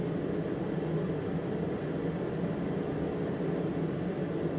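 A steady mechanical drone with a low hum and an even rush.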